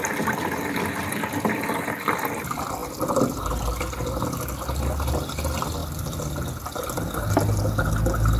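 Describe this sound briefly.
Water mixed with copper fungicide pouring from a plastic bucket into the tank of a plastic hand pressure sprayer.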